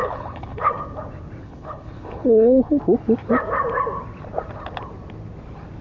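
A man's excited wordless cries and grunts while he fights a hooked fish on a baitcasting rod and reel, the loudest a long wavering call about halfway through. Short clicks come from the reel and rod near the end.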